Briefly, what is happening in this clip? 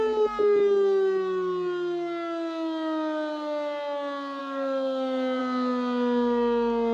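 Fire station's pole-mounted outdoor warning siren sounding its scheduled 9 PM test.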